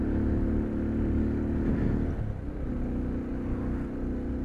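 Motorcycle engine running steadily while riding, with a low rumble underneath. The engine note dips briefly about halfway through and then picks up again.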